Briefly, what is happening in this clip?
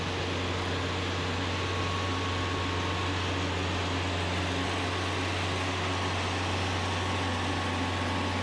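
Kioti RX7320 tractor's diesel engine running steadily under load while moving a large mobile home, a deep, even drone.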